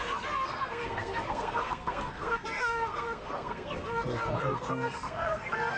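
Many caged chickens and roosters clucking and calling over one another in a continuous, dense din.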